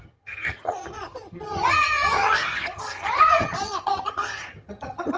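Baby laughing in several high-pitched, squealing bursts, the loudest about one and a half seconds in.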